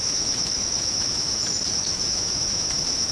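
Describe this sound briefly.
Steady high-pitched insect chorus, a continuous buzz, with a few brief higher chirps over it.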